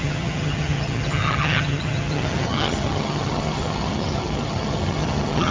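Scarlet macaws giving harsh squawks, one about one and a half seconds in, a short one just under three seconds in and another near the end. A low rumble runs under the first half.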